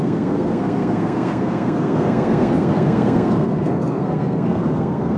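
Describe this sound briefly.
Steady cabin noise inside an Airbus A330-200 in flight: a constant roar of engine and airflow.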